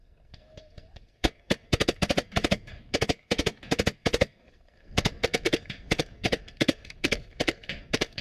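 Paintball marker firing in two rapid strings of sharp pops, about five shots a second, the first starting about one and a half seconds in and the second a little after halfway, stopping near the end.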